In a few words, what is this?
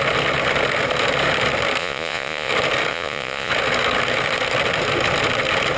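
race car engine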